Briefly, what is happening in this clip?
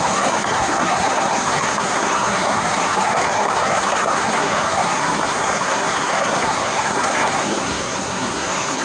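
Shallow rocky stream running over stones, a steady rush of water.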